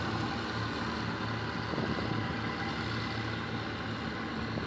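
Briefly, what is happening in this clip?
Bizon Z056 combine harvester running while harvesting grain: its diesel engine and threshing machinery make a steady, dense mechanical noise with a pulsing low hum. The noise slowly fades as the machine moves away.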